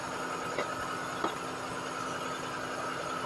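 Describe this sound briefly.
Scattered wooden knocks and taps as timber frame pieces are handled, over a steady mechanical hum.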